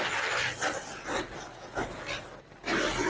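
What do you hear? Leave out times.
Clear plastic bag crinkling and rustling in bursts as a handbag is pulled out of it by hand.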